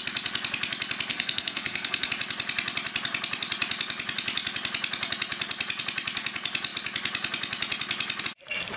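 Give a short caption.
Diesel engine driving the water pump for jet-drilling a well, running steadily with a fast, even beat.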